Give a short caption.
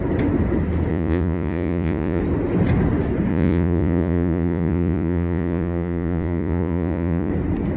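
New York City subway train running at speed, heard from inside the front car: a steady rumble of wheels on rails and running gear.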